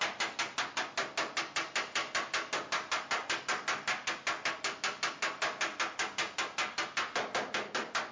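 Steel body hammer striking the sheet-steel cowl panel of a 1932 Ford in a fast, steady run of sharp metallic blows, about six a second, stopping at the end. The metal is being hammered to raise a dipped spot next to the cowl vent patch before it is welded.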